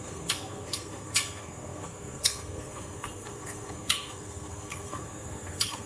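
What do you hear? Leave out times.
A person chewing a mouthful of rice and food close to the microphone.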